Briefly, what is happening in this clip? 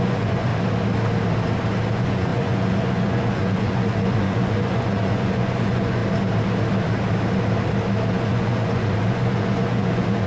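A steady low machine hum with a hiss over it, unchanging throughout.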